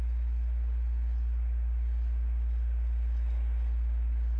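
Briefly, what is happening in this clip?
Deep, steady electrical hum: a single low tone that slowly grows louder.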